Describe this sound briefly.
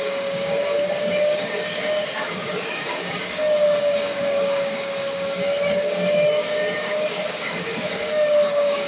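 Upholstery extraction cleaner's vacuum motor running steadily, a high whine over rushing air, while its hand nozzle is drawn across sofa fabric; the pitch wavers slightly with the strokes.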